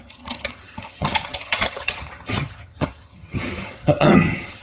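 Irregular clicks and taps with short crunching, rustling noises, louder about four seconds in: someone handling and eating from a bowl of candy brew.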